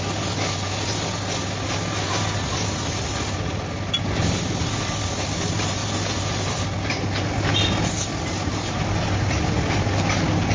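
Compressed-air paint spray gun hissing in bursts as green paint is sprayed onto tractor parts, with short pauses where the trigger is released and the hiss mostly stopping near the end. A steady low machine hum runs underneath.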